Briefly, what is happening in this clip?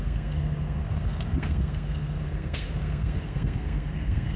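Scania P truck's diesel engine idling steadily, with a few light knocks and clicks on top.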